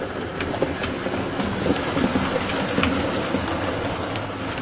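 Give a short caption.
00 gauge model train of maroon coaches running along the track.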